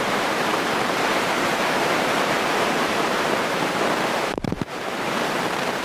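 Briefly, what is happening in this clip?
Steady hiss-like rush of a small airplane's engine and propeller running on the ground.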